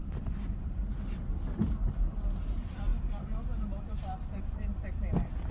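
Car engine idling, heard from inside the cabin as a steady low hum, with faint voices over it.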